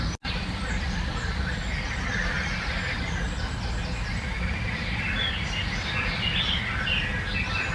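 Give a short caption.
Small birds chirping and trilling in a continuous, overlapping chorus over a low steady rumble.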